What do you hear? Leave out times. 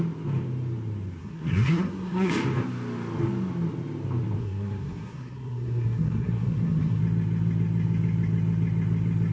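Car engine starting, revved several times.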